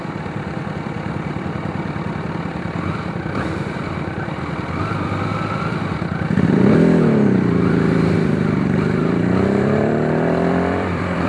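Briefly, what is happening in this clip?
MV Agusta F4 750 Oro's inline-four engine heard from the saddle while riding: a steady cruising note.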